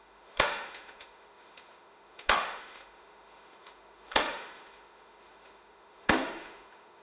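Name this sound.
mallet on axe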